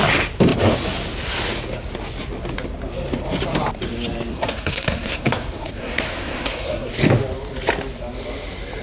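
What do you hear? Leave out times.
Rooftop RV air conditioner unit being shoved and dragged across a sheet of cardboard on the roof, with irregular scraping and rubbing and a few sharp knocks as it comes free of the roof opening.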